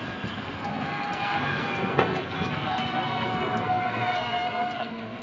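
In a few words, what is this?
mechanical noise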